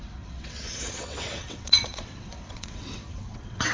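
A metal fork clinks once, sharply, against a ceramic bowl of ramen about halfway through, with a brief ring. Around it are soft breathy sounds, including a sharp breath out near the end as she reacts to the spicy heat.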